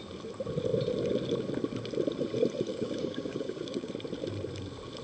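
Scuba diver's exhaled bubbles gurgling from the regulator, heard underwater through the camera housing, swelling about a second in, with faint scattered clicks over it.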